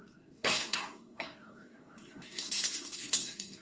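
A small glass jar of pepper jelly being handled and opened at the table: a couple of sharp clinks, then a stretch of scraping and clicking as the lid is worked loose.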